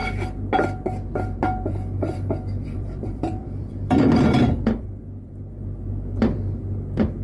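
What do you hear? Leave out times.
A wooden spatula scraping and knocking against a frying pan as caramelized sugar and butter is scraped out.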